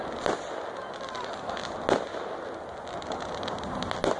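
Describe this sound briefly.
Fireworks going off: about ten sharp bangs from aerial shells bursting at irregular intervals.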